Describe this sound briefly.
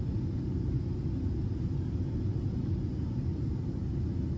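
Steady rumble of a Boeing 767's cabin noise from engines and airflow on final approach with the flaps extended, heard from a window seat over the wing.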